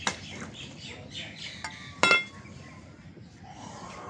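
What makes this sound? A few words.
butcher's knife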